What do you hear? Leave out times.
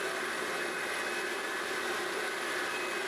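Small grain-milling machine running steadily under load, grain feeding through it and pouring out of its outlet chute. A constant whirring with a steady hum and no change in speed.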